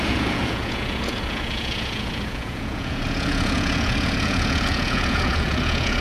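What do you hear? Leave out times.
Diesel yard switcher working with a slug, its engine running steadily under load as it moves freight cars, with wheels squealing on the curved yard track.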